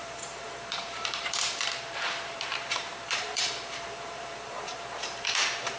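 Scattered sharp metal clicks and light rattles as the pull tool is adjusted and set on a telescoping lag pole with its wire bail pins, coming in small clusters, the loudest near the end.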